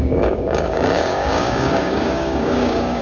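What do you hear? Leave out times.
An engine revving up, holding high, and falling back.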